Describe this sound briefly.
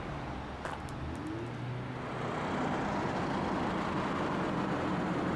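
Road traffic.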